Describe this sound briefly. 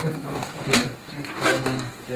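Men talking quietly in a small room, with a few sharp crackles as a crinkly silver wrapping sheet is handled.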